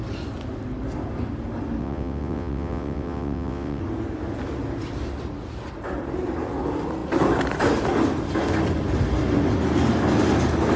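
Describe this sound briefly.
Rustling and handling noise as a Canada Goose down parka is handled and the phone moved close over it.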